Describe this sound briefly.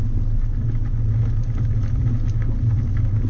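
Pickup truck driving, heard from inside the cab: a steady low engine and road rumble.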